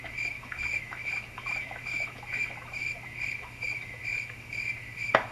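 A cricket chirping steadily, about two chirps a second, over a low hum. Two sharp knocks come near the end.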